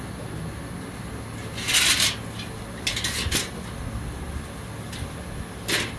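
Three short bursts of light clicking and scraping as hands handle parts at a lawn mower carburetor, over a low steady background hum.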